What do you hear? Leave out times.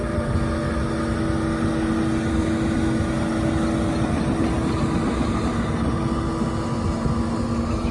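Hitachi Zaxis 75US-3 compact excavator's diesel engine running steadily under hydraulic load as the boom, arm and bucket work.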